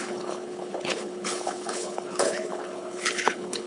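A person sipping hot chocolate from a mug: soft slurps and swallows with small scattered mouth clicks.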